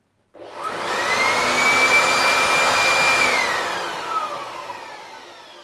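Electric leaf blower starting up with a rising whine about half a second in, running steady for a couple of seconds, then switched off and winding down with a falling whine that fades away.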